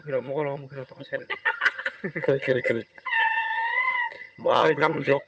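A person's high-pitched squeal, held for about a second and wavering, then a loud yell that rises in pitch near the end, between bits of talk.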